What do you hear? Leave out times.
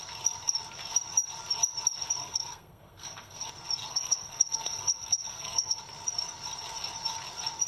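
Hand-cranked Miller Falls #120 breast drill, geared for high speed, boring a twist bit through 1/8-inch steel. It gives a steady high squeal that pulses with the cranking, over rapid clicking.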